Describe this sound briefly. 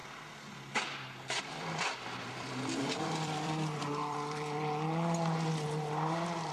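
Rally car engine approaching fast and passing close, its revs rising and falling with the throttle and growing loudest as it goes by. A few sharp clicks are heard before the engine becomes loud.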